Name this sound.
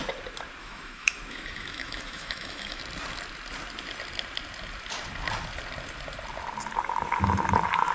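samovar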